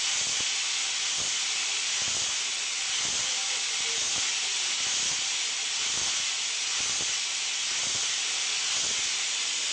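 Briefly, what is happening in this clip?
Vertical machining center shaping a tapered keyway in a bore.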